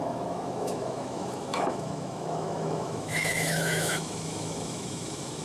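Aerosol cleaner sprayed through a straw nozzle into a small Tecumseh lawn mower carburetor: one hiss lasting about a second, with a thin whistle in it, starting about three and a half seconds in. A single sharp click comes shortly before, among light rubbing of the metal carburetor parts being handled.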